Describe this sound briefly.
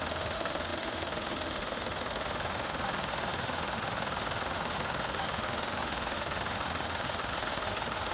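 Tractor engine running steadily as a tractor rolls along a dirt track on steel cage wheels.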